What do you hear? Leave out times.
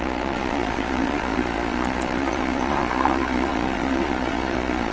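Steady mechanical hum with an even rush of air noise, unchanging throughout, like running fans or other room equipment.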